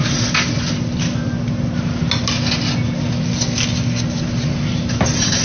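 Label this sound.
cooking utensils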